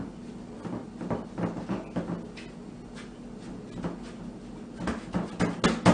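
Gloved hands pressing and patting a tofu meatloaf mixture down into a glass baking dish: soft, irregular pressing at first, then quick sharp pats, several a second, from about four and a half seconds in.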